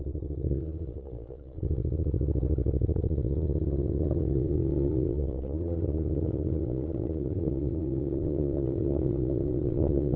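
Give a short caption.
Honda NC700's parallel-twin engine pulling the motorcycle along a dirt track, its pitch rising and falling with the throttle.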